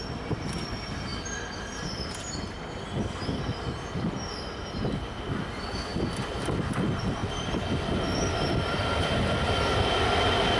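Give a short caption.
Freight train passing.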